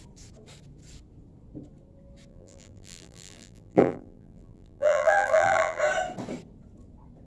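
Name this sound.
rooster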